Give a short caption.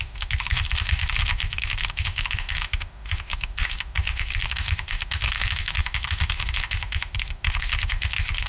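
Fast, continuous typing on an HMC C386SX mechanical keyboard with vintage Cherry MX Blue switches, each keystroke a sharp click, under original Cherry doubleshot keycaps. The rapid clatter breaks off for a moment a few times.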